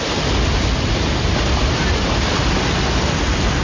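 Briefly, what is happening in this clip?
Steady, loud roar of the water at Niagara Falls, an even rushing noise with a heavy low rumble.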